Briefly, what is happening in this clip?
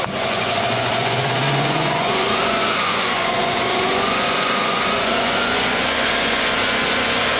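Lexus SC400's 1UZ-FE V8 engine running on a freshly fitted fuel pump.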